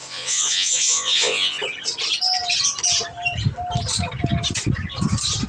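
Flock of small finches, zebra finches among them, chirping and calling at once: a dense run of short high chirps, with a short repeated tone in the middle and a few soft low thuds in the second half.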